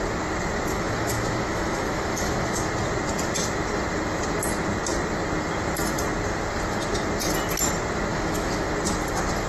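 Low wood fire on a fireplace grate crackling faintly: a soft steady hiss with scattered small pops and crackles, the sharpest nearly seven and a half seconds in.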